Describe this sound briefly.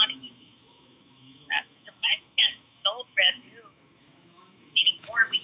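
Speech over a phone line: the customer service representative's voice coming faintly through the phone's speaker, thin, with no high end, in short broken phrases.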